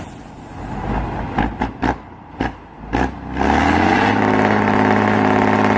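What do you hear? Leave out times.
Off-road trial truck's diesel engine working hard under load through deep mud.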